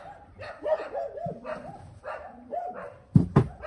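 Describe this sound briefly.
Dogs barking repeatedly in short yaps.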